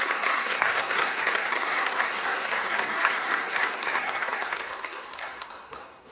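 Audience applauding, steady and loud for about five seconds, then dying away.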